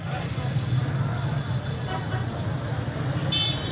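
Crowded market street: motorcycle and auto-rickshaw engines running, with a steady low drone under a hubbub of many voices. A short high-pitched horn toot sounds near the end.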